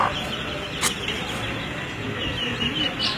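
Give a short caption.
Chicks peeping constantly while they feed around a scratching hen: many short, high chirps overlapping without pause.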